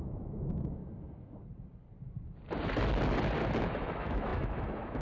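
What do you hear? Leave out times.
Thunder.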